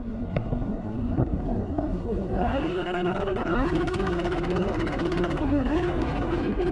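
Motorcycle engine on a ride, revving up a little after two and a half seconds in and again a second later, then held at a steady high note with a brief dip midway. A steady low wind rush runs underneath.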